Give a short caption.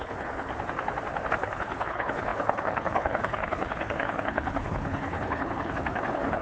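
UH-1J helicopter hovering: its single turboshaft engine and two-bladed main rotor give a steady, rapid chopping beat.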